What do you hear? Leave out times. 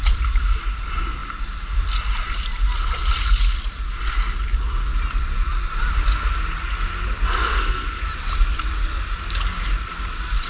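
Wind buffeting the microphone as a steady low rumble, over faint lapping and splashing of calm sea water around a paddleboard. A thin steady high tone runs under it.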